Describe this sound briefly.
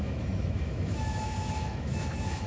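AGE-30 diesel locomotive running at about 100 km/h, heard from its cab: a steady low rumble.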